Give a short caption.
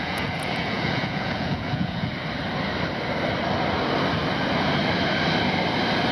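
Jet engines of a Delta Boeing 767 running steadily as the airliner rolls away down the runway, mixed with gusty wind on the microphone.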